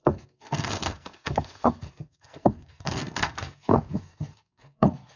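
A deck of oracle cards being shuffled by hand: repeated bursts of rustling cards with several sharp slaps as the cards knock together.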